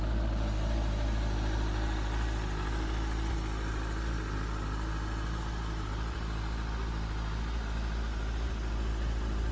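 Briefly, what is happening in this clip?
Kawasaki ZZR1400's inline-four engine idling steadily, with no revs.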